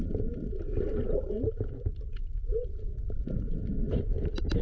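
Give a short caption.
Water gurgling and sloshing, muffled and continuous.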